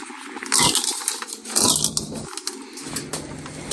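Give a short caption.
Clear plastic vacuum-seal bag crinkling as ground venison and pork is scooped into it by hand.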